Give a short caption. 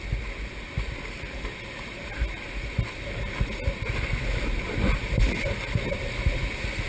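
River water rushing and gurgling around a whitewater raft heading into a rapid, with wind rumble on the microphone.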